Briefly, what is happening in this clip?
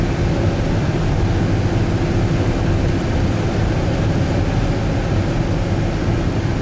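Steady road and engine drone inside a car cabin cruising at about 100 km/h, with faint humming tones that drift slowly in pitch.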